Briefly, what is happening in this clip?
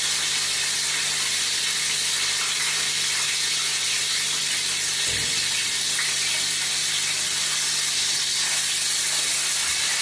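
Whole grunt fish frying in hot oil and garlic in a pan, a loud sizzle.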